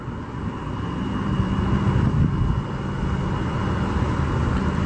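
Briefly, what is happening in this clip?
Distant Sounder commuter train running along the line.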